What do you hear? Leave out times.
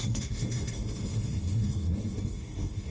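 ICF passenger coaches of an express train rolling past on a curve, their wheels clattering on the track.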